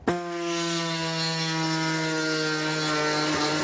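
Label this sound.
air saw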